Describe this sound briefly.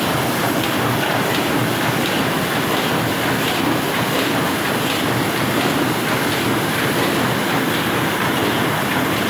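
Heidelberg 28×40 sheet-fed offset printing press running at speed while printing: a loud, steady, rapid mechanical clatter.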